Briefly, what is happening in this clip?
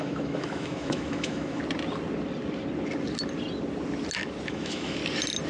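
A small boat's outboard motor running at a steady low hum, with a few scattered clicks and knocks over it.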